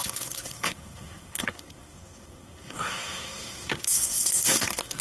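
Sharp taps and clicks as a tossed pickerel lands and skids out across clear ice. Near the end comes a denser burst of glassy clinking and crunching of ice.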